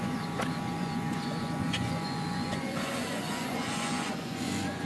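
Hot air rework station blowing steadily, its fan a constant hum and hiss, as it heats solder paste through a BGA stencil to reball a phone CPU. A few light clicks sound over it.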